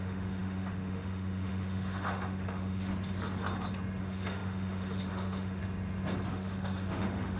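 Old wooden sliding door scraping and rattling in its track in short bouts as a cat's paw pushes it open a little at a time, over a steady low hum.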